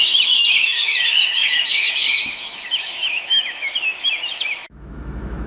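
A flock of small birds chirping and twittering together, a dense overlapping chorus of short calls. It cuts off abruptly about four and a half seconds in, giving way to a low steady hum.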